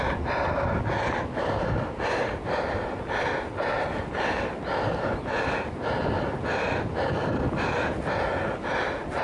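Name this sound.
breathing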